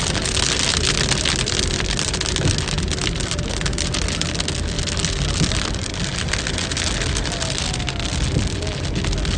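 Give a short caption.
Heavy rain hitting a moving car's windshield and body, heard from inside the cabin as a steady dense hiss of many drop hits over a low rumble of tyres and engine.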